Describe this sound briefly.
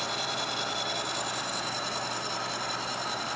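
Kearney & Trecker milling machine's carbide-insert face mill at 246 RPM cutting a cast iron casting on a light 10-thousandths power-fed pass, a steady machining sound, cutting cleanly without chatter.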